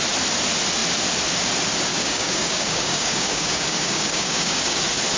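Large waterfall in heavy flood flow, a broad sheet of muddy water pouring over a rock ledge with a loud, steady rushing roar.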